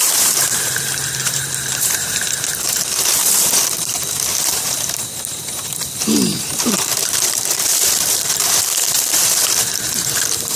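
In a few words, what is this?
grass rustling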